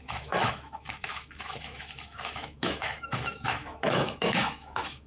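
Spatula and utensil tossing sauced instant noodles in a bowl: irregular scraping and knocking against the bowl's side, a few sharp knocks spaced unevenly.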